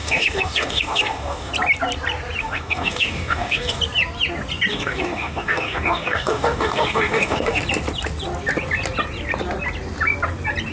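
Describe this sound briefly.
A flock of young chickens clucking and peeping as they eat, many short high calls overlapping without a break, with scattered sharp clicks.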